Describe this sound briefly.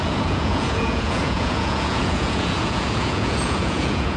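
Elevated NYC Subway train, an R42 on the Z line, running away over the track switches.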